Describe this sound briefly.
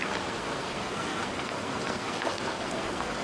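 Steady rush of water from a waterfall and its river, with small splashes and drips ticking over it here and there.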